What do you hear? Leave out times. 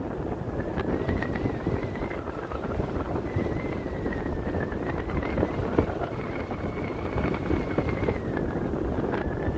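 Wind rushing over the microphone.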